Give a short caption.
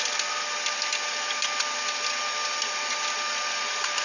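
Circuit cards being handled and slid into the metal card cage of an Ampex VR-1200B quad videotape machine: irregular light clicks and knocks over a steady faint hum.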